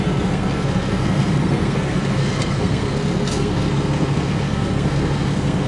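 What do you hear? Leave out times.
Caterpillar C13 ACERT diesel engine of a 2007 MCI D4500CL coach running steadily, heard from inside the bus as an even, low hum.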